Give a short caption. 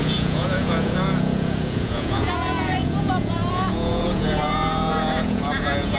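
Steady road traffic noise, with vehicle engines running as cars and buses pass along the road.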